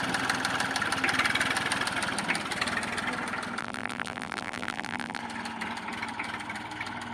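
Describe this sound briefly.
Massey Ferguson tractor's diesel engine running.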